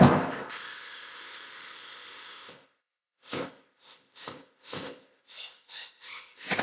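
A wooden box knocks down onto a workbench, then a cordless drill runs in about eight short bursts, roughly two a second, driving screws to fix a wooden French cleat strip to the box.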